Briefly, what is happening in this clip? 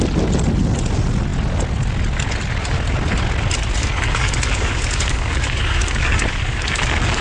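Wind buffeting the action camera's microphone as a mountain bike descends a dirt and gravel trail at speed, mixed with the rumble and rattle of the tyres and bike over the rough ground.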